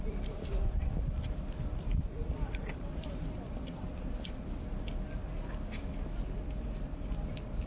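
Wind rumbling on the microphone outdoors, with scattered small clicks and crackles and faint distant voices.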